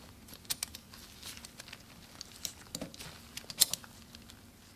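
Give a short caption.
Small metal pocket-knife parts clicking and knocking as they are handled and fitted together on a cloth-covered bench.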